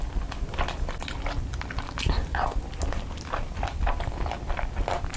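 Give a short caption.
Close-up eating sounds: a person chewing big handfuls of spiced rice and meat eaten by hand, with a steady stream of short wet mouth clicks and smacks.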